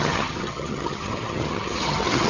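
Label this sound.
ocean waves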